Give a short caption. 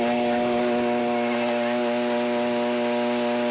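Small gasoline engine of lawn-care equipment running steadily.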